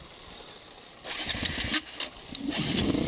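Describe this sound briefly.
2011 KTM 450SX four-stroke single-cylinder motocross engine being ridden hard, its revs rising and falling repeatedly with throttle and gear changes.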